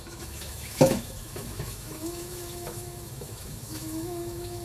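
Tap water running into a stainless steel kitchen sink during washing, with a sharp clatter about a second in. A steady hum-like tone is held twice in the second half.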